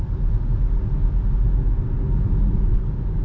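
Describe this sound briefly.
Cabin noise of a 2025 MG HS driving on a wet road at about 55–60 km/h: a steady low rumble of tyres and running gear heard from inside the car.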